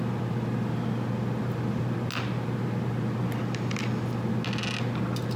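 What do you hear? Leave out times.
Small metal hardware pieces (nuts and bolts) clicking and clinking as they are handled and set down on a wooden table.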